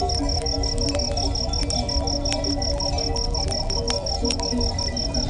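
A cricket chirping in a steady, even rhythm of about four high chirps a second, with sharp crackling clicks from a small wood campfire.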